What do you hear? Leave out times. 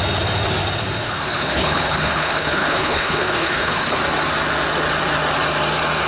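Tractor engines working under load on a pulling track.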